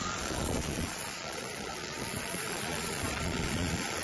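Steady jet aircraft noise on an airport apron, with wind buffeting the microphone in gusts, strongest about half a second in and again near the end.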